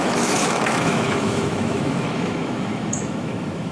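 A bicycle passing close by, its tyres rushing on the lane surface and swelling to a peak with a click about a second in, then fading as it rides off.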